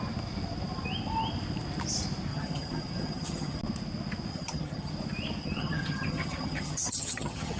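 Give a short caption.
Outdoor ambience: a steady high-pitched drone over a low rumble.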